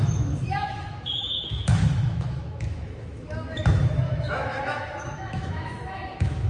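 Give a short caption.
Volleyball being played in a gym.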